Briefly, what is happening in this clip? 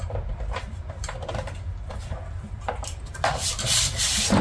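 Handling noises from fitting an adhesive LED light strip: the backing liner being peeled off and the strip pressed and rubbed onto the plastic grille trim.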